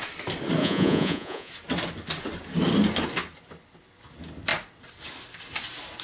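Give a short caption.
Irregular clicks, knocks and rustling of a person moving about and settling into an office chair at a desk.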